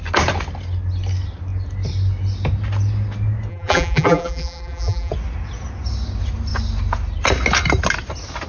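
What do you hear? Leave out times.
Split firewood being pulled from a woodpile and gathered up, the logs knocking and clattering against each other. There are a few sharp wooden knocks.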